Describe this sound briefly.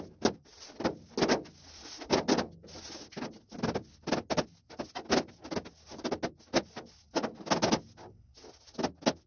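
Small air-powered sanding tool working over the welded seams of a sheet-steel car roof, smoothing them down. It runs in many short bursts.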